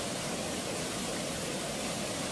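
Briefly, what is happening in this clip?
Steady rushing of water pouring through the sluice gate of a weir, an even noise with no change throughout.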